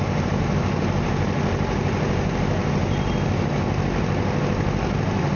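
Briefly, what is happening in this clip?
Motor vehicle engine running steadily at idle.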